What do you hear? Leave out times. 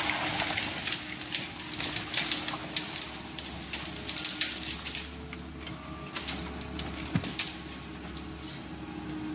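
Kobelco SK135SR tracked excavator's engine and hydraulics running steadily while its Woodcracker felling shear handles trees.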